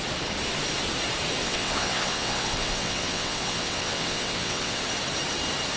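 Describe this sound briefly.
Waterfall pouring into its plunge pool: a steady, even rush of falling water with no breaks.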